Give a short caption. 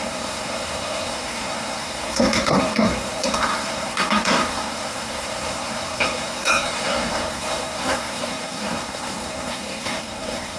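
Chicken in a thick sauce sizzling gently in a wok while cream is stirred in, with a steady low sizzle. Clusters of sharp knocks and scrapes from a spoon and spatula against the metal pan come a few times.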